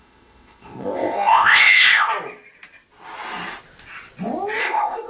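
Domestic cat yowling at its own reflection in a mirror, taking it for a rival cat: one long yowl that rises and then falls in pitch, a short noisy sound, then a second, shorter yowl near the end.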